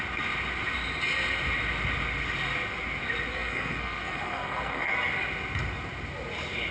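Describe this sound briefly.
Steady low rumble of a large indoor hall, broken by a few sharp slaps of a volleyball being hit during play.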